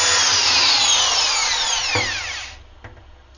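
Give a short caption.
Corded electric drill boring screw holes to mount a drawer channel.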